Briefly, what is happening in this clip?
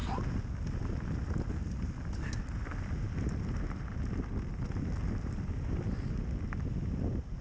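Wind buffeting the microphone of a camera on a mountain bike riding fast downhill, over the rumble of tyres on a dirt and gravel track. Scattered sharp clicks and rattles come from the bike over the rough ground.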